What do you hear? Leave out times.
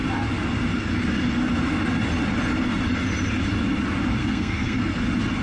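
Freight train of hopper cars rolling across a railway trestle bridge, a steady low rumble that holds even throughout.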